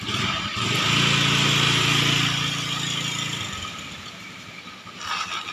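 A motor vehicle engine passing by. It swells about half a second in, runs steadily for a couple of seconds, then fades away.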